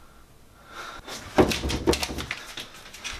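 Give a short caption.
Household handling noises in a small room. A door is handled with a few clicks and knocks.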